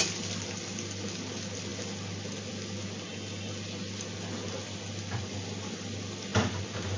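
Potato chunks deep-frying in hot mustard oil in a kadai, a steady sizzle and bubbling, with two short clinks of the metal spoon against the pan, just after the start and near the end.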